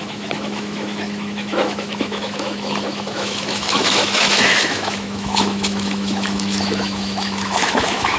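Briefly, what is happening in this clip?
Dogs swimming and wading in a shallow pond.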